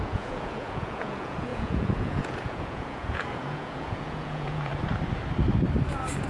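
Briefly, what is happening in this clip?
Wind buffeting the camera's microphone outdoors: a rough low rumble with irregular knocks.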